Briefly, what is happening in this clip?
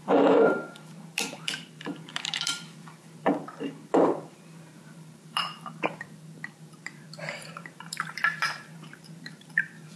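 Glass swing-top bottle and kitchen items being handled on a counter: a string of sharp clinks and knocks at irregular intervals.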